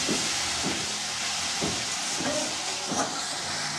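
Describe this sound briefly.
Spice paste sizzling and hissing in hot oil in a steel kadai just after a splash of water has gone in, the masala being cooked down. A steel spatula stirs and scrapes it in repeated strokes.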